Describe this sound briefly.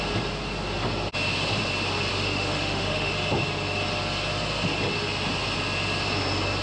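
New Holland LS180 skid steer loader's diesel engine running steadily under work, with a steady high whine over it, as its steel bucket scrapes and pushes manure across the pen floor.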